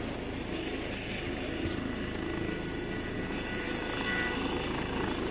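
Helicopter running on the ground close by with its rotor turning: a loud, steady rotor rumble with a faint steady turbine whine above it.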